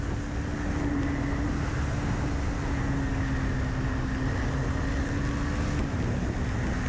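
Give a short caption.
Heavy wind buffeting on the microphone of a KTM Duke 390 ridden at speed, over the bike's single-cylinder engine running at a fairly steady note.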